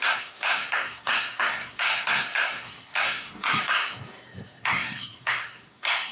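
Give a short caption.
Chalk writing on a chalkboard.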